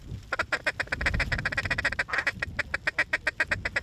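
Mallard duck call blown in a fast run of short quacks, a feed chatter calling mallards in to the decoys, starting about half a second in.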